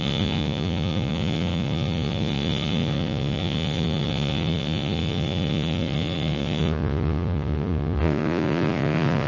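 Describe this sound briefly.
Military aircraft engines running on an aircraft carrier's flight deck: a steady high whine over a continuous rumble.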